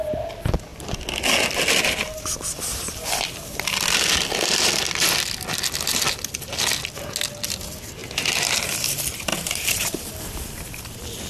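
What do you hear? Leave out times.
Plastic crinkling and rustling in bursts as dry pet food is handled in a plastic container.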